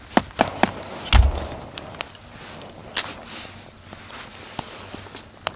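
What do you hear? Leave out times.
Sharp wooden knocks from handling a fixed-blade bushcraft knife and a kindling stick.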